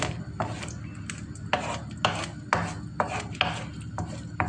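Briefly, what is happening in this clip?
A wooden spatula scraping and tapping the bottom of a nonstick frying pan as it pushes and breaks up egg cooking with sliced onions.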